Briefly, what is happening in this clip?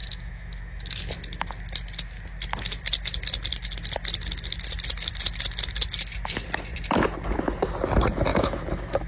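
A Tomica die-cast toy car handled in the fingers: a run of small, quick clicks and rattles.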